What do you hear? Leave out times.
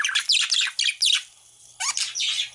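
Budgerigars warbling and chirping in fast, dense chatter.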